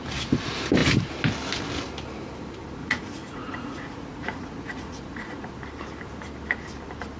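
Hands working on a Honda Super Cub C90 engine, making light handling noises: a few knocks about half a second in, then scattered small clicks and ticks.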